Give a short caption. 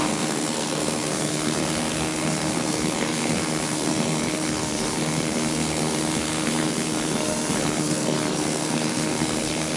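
Pneumatic air scraper running against the engine block's oil pan rail, scraping off a decades-old cork oil pan gasket.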